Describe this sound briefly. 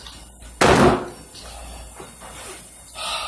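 A series of hard blows: a person striking a surface or furniture, heard as loud slams and thumps.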